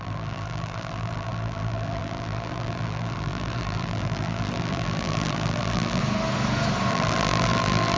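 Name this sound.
go-kart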